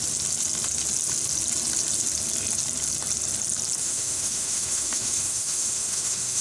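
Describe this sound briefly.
Black sea bream trimmings deep-frying in oil in a frying pan: a steady, even sizzle.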